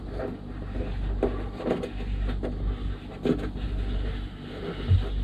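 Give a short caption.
Small scattered clicks and knocks of a composite seacock being turned by hand onto a sealant-coated skin-fitting thread, over a low steady rumble.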